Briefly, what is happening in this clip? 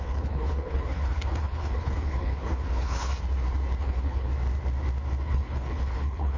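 Canadian Pacific diesel locomotives running as they move slowly through the yard: a steady, heavy engine drone.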